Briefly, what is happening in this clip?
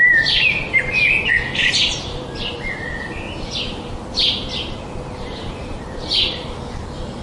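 Small birds chirping.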